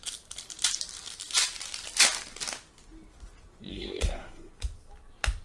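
A foil Panini Excalibur trading-card pack being torn open, the wrapper ripping and crinkling in several quick bursts, followed by a few light clicks of cards being handled.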